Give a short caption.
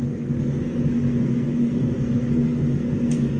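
TIG welding machine humming steadily with its cooling fan running while a steel shift shaft is TIG-welded.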